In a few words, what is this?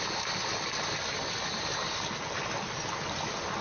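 stream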